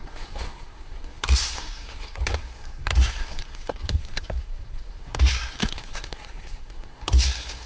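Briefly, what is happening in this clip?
A dead branch being chopped with an axe on a wooden chopping stump.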